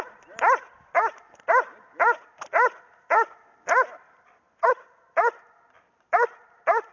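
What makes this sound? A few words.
dog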